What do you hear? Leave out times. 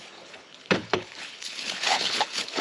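Plywood panels being lifted, dragged and set down, with repeated hollow wooden knocks and scrapes.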